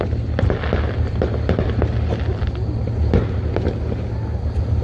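Distant aerial fireworks: a string of sharp bangs and pops, thickest in the first two seconds, a few more around the middle and another cluster near the end, over a steady low rumble.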